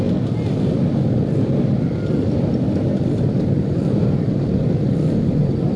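A grid of about two dozen tuned 131cc racing automatic scooters running together on the start line, their engines blending into one steady, dense drone with no single engine standing out.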